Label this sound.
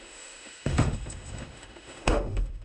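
thump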